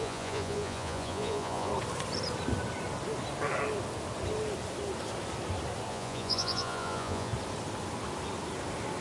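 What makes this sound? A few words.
bleating animals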